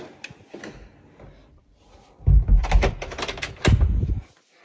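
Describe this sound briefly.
Front door of a flat being unlocked and opened: a series of clicks, knocks and thuds from the lock, handle and door.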